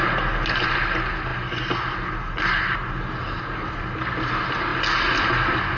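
Ice hockey skates scraping and hissing on the rink ice, with a few sharp clacks of sticks and puck, the loudest about two seconds in, over a steady low hum.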